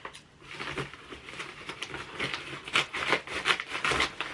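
Yellow paper padded mailer crinkling and rustling in irregular crackles as it is cut open with scissors and handled.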